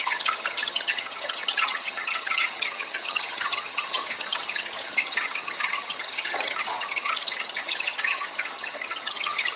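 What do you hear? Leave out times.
A thin stream of water trickling into a shallow ceramic basin of water, a steady run of small irregular drips and splashes.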